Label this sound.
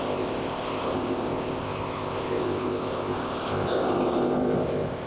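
ocean surf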